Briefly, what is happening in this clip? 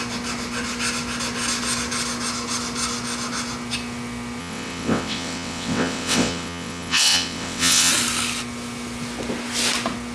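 Steel chisel bevel, held in a honing jig, rubbed back and forth on a fine DMT diamond sharpening plate: a faint, steady scraping.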